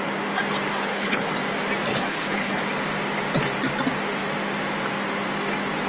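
A few soft computer keyboard and mouse clicks, one about half a second in and a small run near the middle, over a steady background hiss and hum.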